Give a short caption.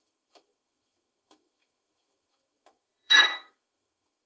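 Soft, scattered taps and pats of hands pressing and spreading oiled malwi dough on a marble countertop.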